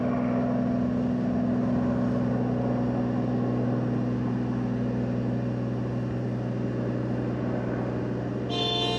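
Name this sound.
engine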